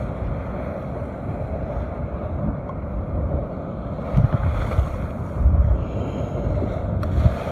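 Wind buffeting the microphone in irregular low gusts over the steady wash of surf breaking on rocks.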